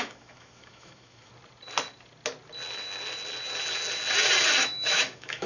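Cordless drill-driver driving a coarse-thread screw into the plastic air-cleaner housing of a small mower engine: a few light clicks, then the driver's motor runs for about two seconds, getting louder before it stops.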